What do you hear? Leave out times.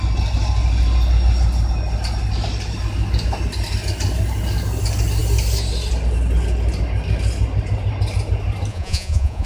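Passenger coaches of a departing train rolling slowly past, close by.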